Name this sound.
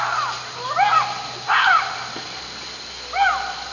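chimpanzee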